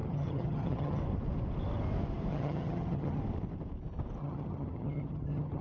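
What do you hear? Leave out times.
Wind rushing over the camera microphone during paraglider flight: a loud, steady, low buffeting rumble from the airflow.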